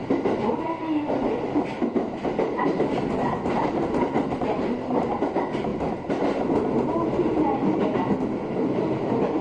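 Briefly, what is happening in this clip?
JR 701-series electric train running, heard from inside the car.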